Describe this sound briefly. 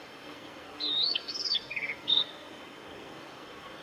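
Male blue-and-white flycatcher singing.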